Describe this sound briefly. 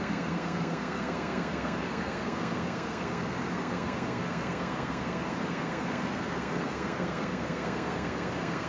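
Loud, steady drone of running machinery in a tugboat's engine room, with a constant low hum and a faint steady whine above it.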